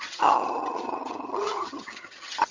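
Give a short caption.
Small dog growling in play while tugging a rubber ring toy: three long growls with short breaks between them.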